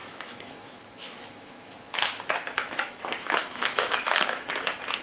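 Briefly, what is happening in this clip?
Clear plastic zip-lock bags crinkling as they are handled and opened, in several bouts, with small metal hardware (screws, spacers, Allen keys) clinking together.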